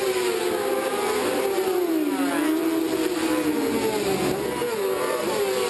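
Racing motorcycles passing close at speed, engines revving hard; the pitch sinks to a low point about two seconds in, then climbs again as the bikes pull away.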